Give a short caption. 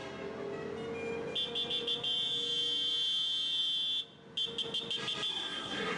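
Tractors driving past in a parade with their diesel engines running.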